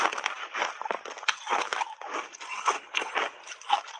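Close-miked chewing of crunchy refrozen shaved ice coated in matcha powder: rapid, irregular crunches, several a second.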